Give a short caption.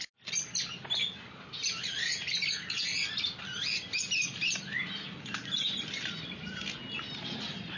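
A flock of aviary parrots chirping and chattering without pause.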